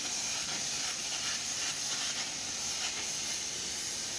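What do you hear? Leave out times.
The plasma torch of a STYLECNC STP1530R CNC plasma table cutting metal plate: a steady, loud, high hiss from the arc and its gas jet that runs on without a break.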